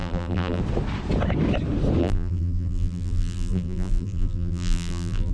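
Wind on the microphone and footsteps crunching on loose volcanic gravel. About one and a half seconds in, these cut to the steady low rumble and hum of a cable-car gondola riding along its cable.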